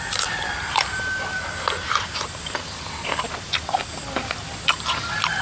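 Crisp biting and chewing of raw young mango slices, with irregular sharp crunches.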